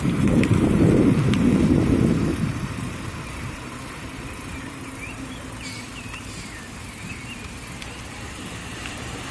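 Low rumbling noise that fades out about two and a half seconds in, leaving quiet outdoor ambience with a bird chirping a few times midway.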